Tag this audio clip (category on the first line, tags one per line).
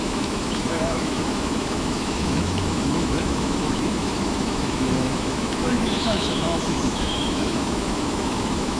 Soundscapes > Nature
weather-data
sound-installation
artistic-intervention
data-to-sound
soundscape
raspberry-pi
nature
phenological-recording
field-recording
alice-holt-forest
Dendrophone
modified-soundscape
natural-soundscape